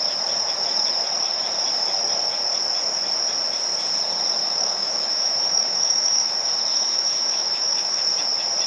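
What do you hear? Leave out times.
A chorus of autumn crickets: one steady high trill that never breaks.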